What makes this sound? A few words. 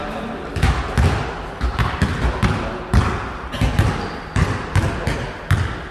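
basketball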